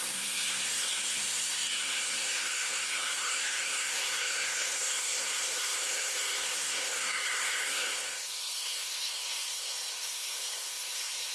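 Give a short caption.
Angle grinder with a cut-off wheel running at speed and cutting through thin 16-gauge hot-rolled steel sheet: a steady, loud, high-pitched grinding.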